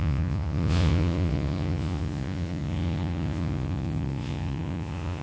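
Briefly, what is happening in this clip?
A motor vehicle's engine running close by in street traffic.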